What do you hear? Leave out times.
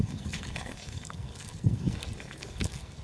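Wet mud and water sloshing, with irregular splashes and squelches over a steady low rumble.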